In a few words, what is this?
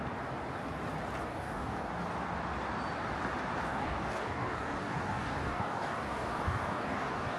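road traffic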